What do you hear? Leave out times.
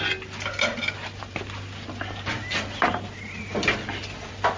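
Clinks and knocks of terracotta flower pots against a metal grill grate as meat is set on the grate and an upturned pot is lowered on top as a lid.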